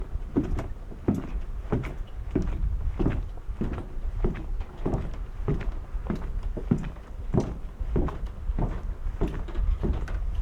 workum, het zool: marina, berth h - the city, the country & me: marina berth
short soundwalk over marina berth
the city, the country & me: august 2, 2012
Workum, The Netherlands